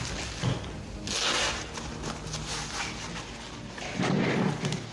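Handling noise from a nylon blood-pressure cuff being picked up and folded: a small click, a short fabric swish, and a heavier knock a little after four seconds in.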